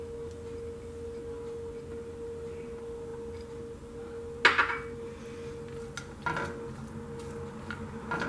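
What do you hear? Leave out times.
Wooden spoon knocking and scraping against a frying pan of cooked ground beef in scattered clinks.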